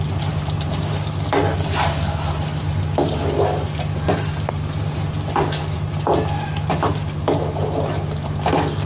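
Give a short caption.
A spatula scraping and knocking against a non-stick kadai while stirring a thick chicken curry, in about a dozen irregular strokes, over the gravy sizzling in the pan. A steady low hum runs underneath.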